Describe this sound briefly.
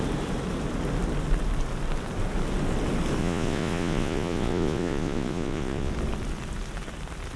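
Steady rain falling.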